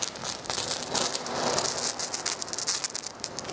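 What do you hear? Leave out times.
Magnesium turnings burning in a block of dry ice.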